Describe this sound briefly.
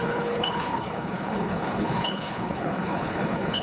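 Haas ST-30 CNC lathe running with coolant spraying inside the closed enclosure: a steady hiss and hum.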